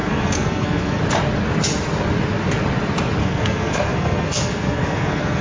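Factory conveyor line carrying ceramic toilets, running with a steady low rumble and scattered sharp clicks and clacks, the loudest near the end.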